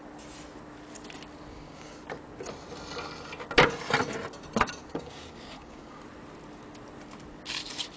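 Clicks and knocks from a vintage film projector's sheet-metal lamp house being handled, with two sharper clanks in the middle and a few lighter clicks near the end, over a faint steady hum.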